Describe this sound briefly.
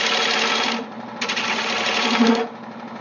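Turning gouge cutting the outside of a large vase blank spinning on a wood lathe: a steady rush of shearing wood over the hum of the lathe.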